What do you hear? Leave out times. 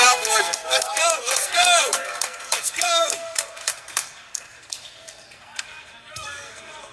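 Volleyball rally in a reverberant school gym.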